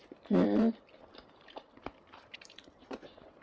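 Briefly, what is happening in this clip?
Close-miked eating sounds.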